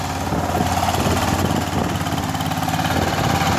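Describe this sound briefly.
Kirloskar power tiller's single-cylinder diesel engine running steadily while tilling a waterlogged, muddy field.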